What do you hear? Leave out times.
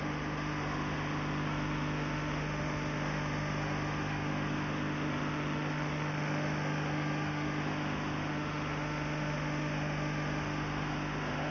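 Steady electrical mains hum with several low pitches under an even hiss, the noise floor of an old analog video recording.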